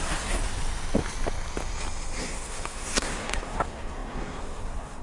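Lit fuse of a small whistling firework fountain (Alien Sirene) hissing and sputtering, with scattered sharp pops and crackles and footsteps in snow. No whistle comes: the firework is failing to work as it should.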